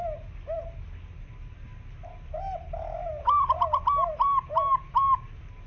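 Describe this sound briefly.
Zebra dove (perkutut) and spotted dove (derkuku) cooing back and forth.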